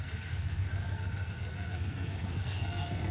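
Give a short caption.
AGE-30 diesel-electric locomotive approaching at the head of a passenger train.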